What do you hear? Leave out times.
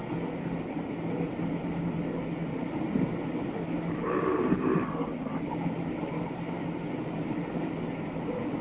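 Steady background room noise.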